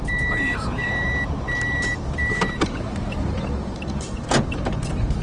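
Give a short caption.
Toyota car's reverse-gear warning beep sounding inside the cabin.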